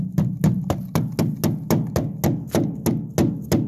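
Big channel-lock pliers used as a pick, chipping thick ice off an aluminum boat deck: a steady run of quick knocks, about three to four a second, each with a short low ringing tail.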